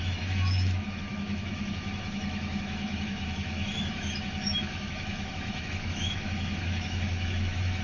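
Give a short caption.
Race car engine heard from inside the cockpit, running at a fairly steady pace.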